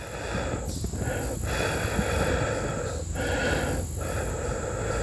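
A person blowing on a freshly lit twig fire in a stainless steel portable wood stove: a run of long, breathy whooshes with short breaks between them.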